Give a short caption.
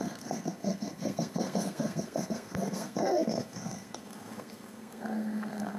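Baby vocalizing while being spoon-fed.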